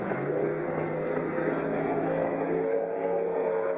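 Motorboat engines running at speed, several engine notes overlapping and shifting in pitch as the boats pass, over the hiss of churning water.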